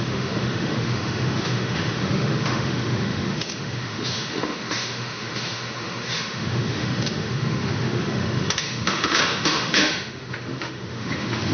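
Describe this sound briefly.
Sliced radish dropped by hand into a steel pot of broth: scattered splashes and knocks.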